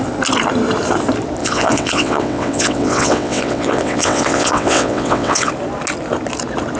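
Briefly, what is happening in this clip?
A person chewing boiled frog close to the microphone, in a run of short crisp crunches.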